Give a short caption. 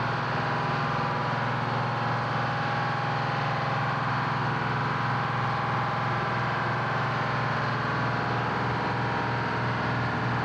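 Machinery running steadily in a fireboat's engine room: an even, loud hum with a regular low throb.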